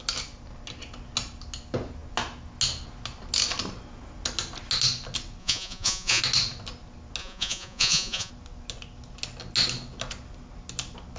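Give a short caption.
Ratchet and socket loosening the 10 mm bolts on a Honda CB550's cam cover.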